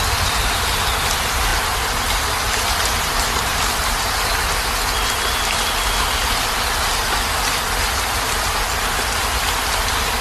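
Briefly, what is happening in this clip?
Steady heavy rain falling, an even hiss with a low rumble underneath.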